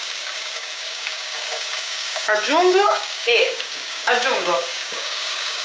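Salmon fillets and freshly added chopped spring onion and shallot sizzling steadily in a frying pan in the fish's own fat. Three short pitched sounds come about two and a half, three and a half and four and a half seconds in.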